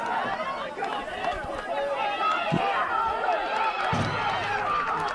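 Many distant voices on a lacrosse field, players and sidelines calling and chattering, with one sharp knock about two and a half seconds in.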